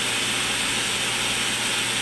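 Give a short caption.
Butane torch burning with a steady hiss, its flame heating the nail of a dab rig.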